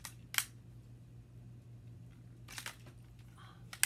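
Sharp hard-plastic clicks from a Power Rangers Ninja Steel battle morpher toy being handled, four of them spread out, the loudest about half a second in and near the end, over a low steady hum.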